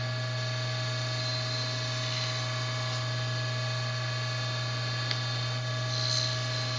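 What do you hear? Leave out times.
Table saw running at speed, a steady motor hum and whine.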